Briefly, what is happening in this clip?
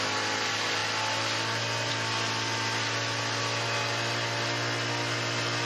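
Engines running steadily on a concrete pour: the small motor of a vibrating power screed and the concrete pump.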